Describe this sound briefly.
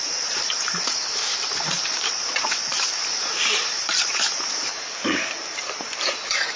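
Insects, crickets or cicadas, droning steadily in two high bands.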